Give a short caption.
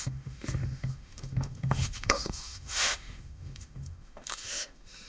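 Eating from steel plates: scattered clinks and scrapes of a spoon and fingers on stainless steel, with chewing.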